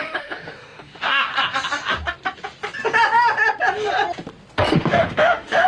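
Two men laughing heartily in bursts, with a low thump about four and a half seconds in.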